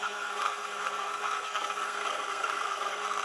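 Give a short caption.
Homemade CNC mill's spindle motor whining steadily while an 8 mm end mill cuts 6061 aluminium.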